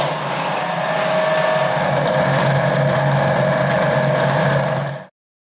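Food processor motor running steadily as it mixes a bread dough of semolina, flour, water, oil and yeast; it starts suddenly and cuts off abruptly about five seconds in.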